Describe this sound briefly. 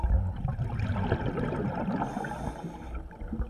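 Scuba regulator breathing heard underwater.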